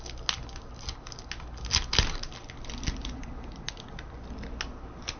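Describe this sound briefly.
Clear plastic bag of jigsaw puzzle pieces being picked at and torn open by fingers: irregular crinkling and tearing of thin plastic.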